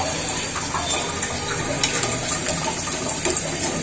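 Lentil fritters (piyaju) deep-frying in hot oil in an iron wok: a steady sizzle, with a few light clicks of a metal spatula against the pan.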